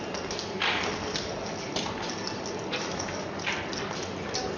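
Casino chips clicking and clacking irregularly as dealers gather and stack them on a roulette table, with a longer sliding clatter about a second in.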